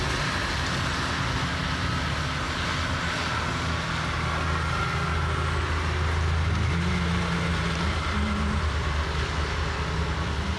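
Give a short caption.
Street traffic on a wet road: the engines of buses, trucks and motorbikes, with tyres hissing on the wet surface.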